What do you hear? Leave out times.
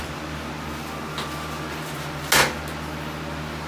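A sharp click.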